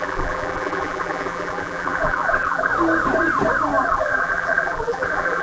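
Several alarm clocks going off at once: a jumble of warbling and steady beeping tones, heard through a television's speaker.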